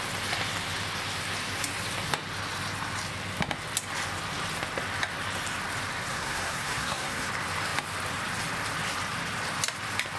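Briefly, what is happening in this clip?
Pork-wrapped vegetable rolls sizzling in oil in a frying pan, with metal tongs clicking against the pan as the rolls are turned.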